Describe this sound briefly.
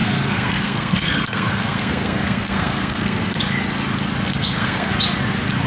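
Shells of cooked shrimp cracking and crackling as they are peeled apart by hand: scattered sharp clicks.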